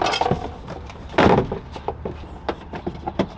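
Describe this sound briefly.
Hard plastic rear cargo side trim panel of a Toyota Matrix being pulled and worked loose from its clips: scattered clicks, knocks and rattles.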